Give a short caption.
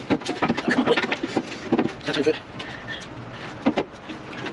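Irregular knocks, clicks and scraping of hand work on a motorcycle's steel frame and fuel tank as the tank is worked loose.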